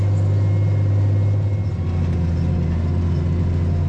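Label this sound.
tractor engine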